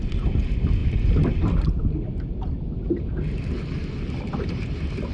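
Wind buffeting the microphone over water around a small boat, with faint scattered clicks as a baitcasting reel is wound in.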